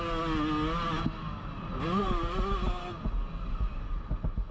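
1996 Honda 125 two-stroke single-cylinder motocross engine revving high, then shut off about a second in. It gives one short throttle blip, then runs low off the throttle with a string of knocks and rattles.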